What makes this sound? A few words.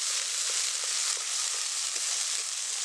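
frying food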